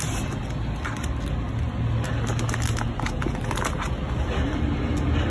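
Thin clear plastic sleeve crinkling and crackling in small, irregular crackles as it is handled and pulled off a vinyl picture disc, over a steady low rumble.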